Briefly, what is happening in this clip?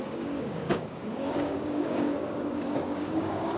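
Outboard-powered speedboats running fast over choppy water: a steady multi-engine drone with spray hiss and a few sharp hull slaps on the waves.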